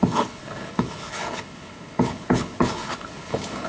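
Chalk writing on a blackboard: a string of sharp taps and short scratches as symbols are chalked in, the loudest taps coming in a quick group of three a little after two seconds in.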